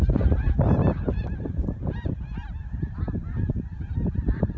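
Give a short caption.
A large flock of snow geese calling in flight: a dense chorus of overlapping honks that thins out and grows fainter as the flock moves off, over a low rumble.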